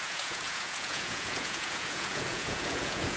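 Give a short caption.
Steady rain falling on broad leaves, with thunder rolling in.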